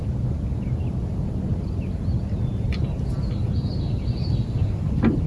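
Open-air lake ambience: a low, steady rumble under faint, high, scattered bird chirps, with a soft click about two and a half seconds in and another near the end.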